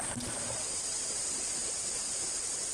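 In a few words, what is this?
camera handling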